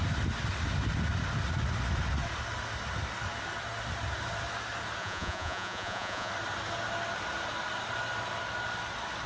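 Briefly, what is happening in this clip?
Freightliner Class 66 diesel locomotive (EMD two-stroke V12) running as it hauls a freight train of open wagons past, with a steady rumble.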